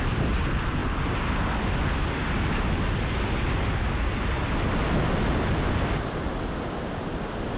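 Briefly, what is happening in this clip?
Ocean surf breaking and washing up a sandy beach, with wind rumbling on the microphone.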